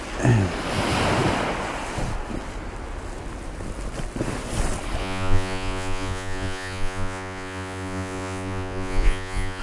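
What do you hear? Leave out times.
Waves washing up and draining back over a shingle beach.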